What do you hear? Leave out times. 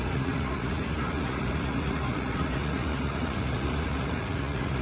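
Steady cockpit noise of a Cessna Citation M2 twin-turbofan business jet in flight: airflow rushing over the cockpit and windscreen with a low engine drone, unchanging throughout.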